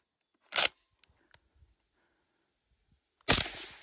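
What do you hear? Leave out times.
Tavor TS12 12-gauge semi-automatic bullpup shotgun firing eleven shots.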